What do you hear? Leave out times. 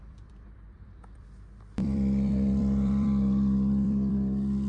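A low outdoor rumble.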